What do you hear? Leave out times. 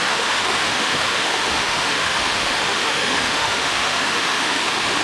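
Small waterfall and rocky forest stream, water falling and flowing in a steady, even rush of noise.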